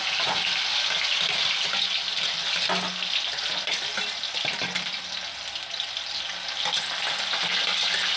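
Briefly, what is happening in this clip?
Freshly added cut potatoes frying in hot oil in a wok, a steady loud sizzle. A metal wire skimmer clinks and scrapes against the wok a few times as the fries are stirred.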